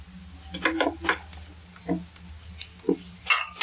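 Handling clicks and light knocks as a thread spool is fitted onto the plastic body of a mini portable sewing machine, over a steady low hum. Near the end, a short dense metallic rattle.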